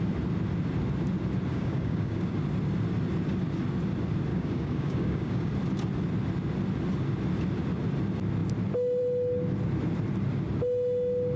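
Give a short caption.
Steady low rumble of a Boeing 767-300's turbofan engines and airframe heard from inside the cabin while the airliner taxis.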